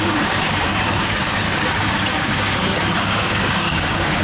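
Water trickling and rippling steadily at the surface of a rock-edged swimming hole, heard close up with the microphone right at the water line.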